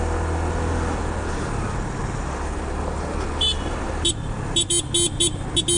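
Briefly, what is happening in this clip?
A TVS Jupiter 125 scooter is being ridden and picking up speed, with wind rush on the microphone and engine and road noise as a steady low rumble.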